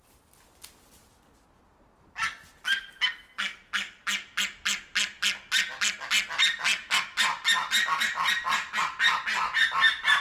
Soundscapes > Other
HIID-MERIKOTKAS
Two Steller’s sea eagles recorded at Tallinn Zoo on 16 November 2025 using a DPA 2017 shotgun microphone. (Hawk Mountain) HIID-MERIKOTKAD (kaks tk.) salvestatud Tallinna Loomaaias 11-16-25 DPA 2017 Shotgun mikrofoniga Kullimäel. Salvestaja: Sound Devices MixPre-6 II.